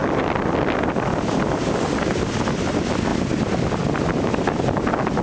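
Strong sirocco wind buffeting the microphone in an uneven, rumbling rush, with surf breaking on the shore underneath.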